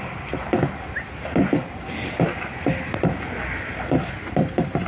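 Hands scrubbing wet cloth in a metal washbasin, giving irregular sharp knocks and clicks against the basin, about two or three a second, with one sharper click a little after three seconds.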